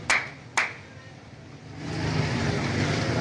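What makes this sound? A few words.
street ambience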